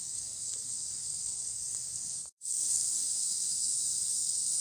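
Steady, high-pitched buzzing of an insect chorus, cutting out abruptly for a split second a little before halfway through and coming back slightly louder.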